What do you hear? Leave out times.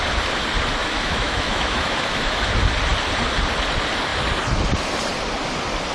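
Shallow river rapids rushing over rocks.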